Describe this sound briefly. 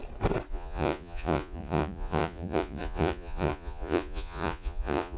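Crushed ice crunching in dense, continuous crackles as big mouthfuls are bitten and chewed, close to a clip-on microphone, with a metal spoon scraping and scooping through the ice.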